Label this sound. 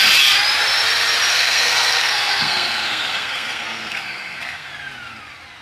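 angle grinder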